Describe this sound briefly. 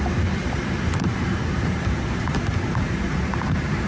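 Steady hum of an airliner cabin, with scattered clicks and knocks from screwdrivers working inside a seat armrest.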